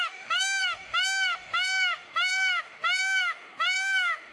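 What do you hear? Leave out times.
Indian peafowl (peacock) calling: one long call.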